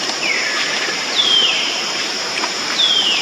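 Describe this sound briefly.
A steady high insect buzz.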